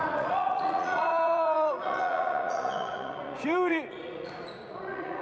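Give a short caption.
A basketball bouncing on a gym floor again and again, mixed with players' shouts and chatter that echo in the large hall.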